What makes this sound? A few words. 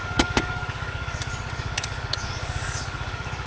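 engine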